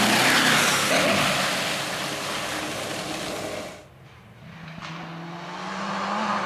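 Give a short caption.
Rally cars on loose gravel at full throttle. A car runs hard through a water crossing with a loud rush of spray and flung gravel.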